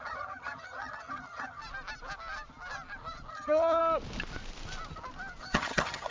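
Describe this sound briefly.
A flock of Canada geese honking, many calls overlapping without pause.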